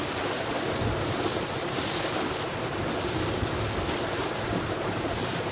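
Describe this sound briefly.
Steady scraping hiss of a snow dump (mama-san dump) shovel being pushed over wet, heavy snow.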